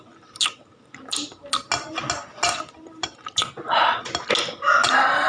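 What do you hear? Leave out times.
People chewing and biting chicken with rice, with many short, irregular crunches and clicks.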